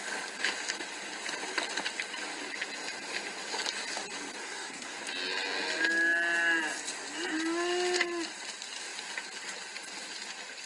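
Cows mooing twice, a little past halfway through, over a faint steady hiss with scattered clicks.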